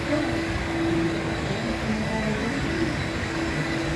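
Floor-cleaning machine running with a steady motor hum and hiss.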